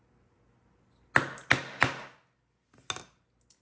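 Mallet striking a leathercraft corner punch to cut rounded corners in a paper pattern: three sharp strikes about a third of a second apart, then a few lighter knocks near the end.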